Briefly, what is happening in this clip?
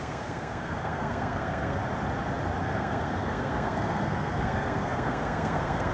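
Steady rushing of water over small creek cascades into a pool, an even, continuous wash.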